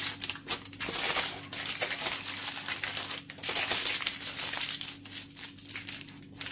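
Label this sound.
aluminium foil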